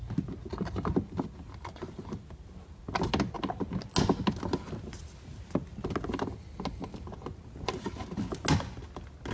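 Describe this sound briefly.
Plastic door trim on a Nissan Murano Z51 front door being pulled and flexed by hand: scattered plastic knocks and rubbing.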